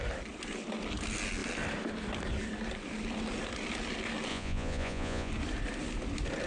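Mountain bike rolling fast over a gravel forest track: a steady hiss of tyres on loose gravel, with wind rumbling on the action camera's microphone and scattered sharp clicks and rattles from stones and the bike.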